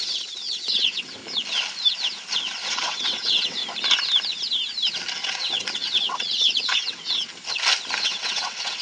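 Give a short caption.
Chicks peeping continuously, many short high falling peeps overlapping one another.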